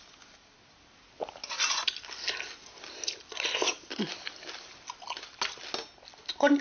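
Close-up eating sounds: a spicy Isan cucumber salad with rice noodles being eaten from a spoon, chewed and sucked in, in a run of irregular noisy bursts that starts after about a second and a half of quiet.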